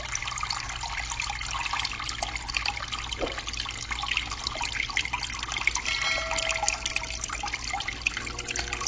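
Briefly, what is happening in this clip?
Water from a small pump-fed tabletop cement fountain splashing and trickling steadily into its basin, with a faint low hum underneath.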